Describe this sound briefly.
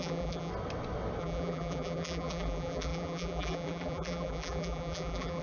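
Light, irregular clicks and taps of small metal wing nuts being spun onto the blaster's tension rods against its plastic end cap.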